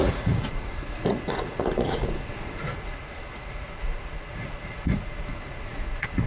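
Wood and engineered-wood parts of a doll high chair knocking and rubbing as the side panel is set onto the frame and screws are pushed into their holes by hand: scattered soft knocks, with a sharper knock about five seconds in.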